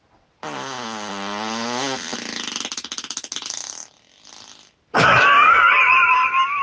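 A run of farts. About half a second in, a low, pitched one lasts a second and a half and breaks into a rapid flutter. About four and a half seconds in, a sudden loud blast turns into a high, wavering squeal.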